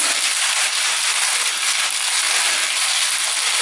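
Thin plastic gloves crinkling and rubbing against hair in irregular rustles as the locs are handled and parted.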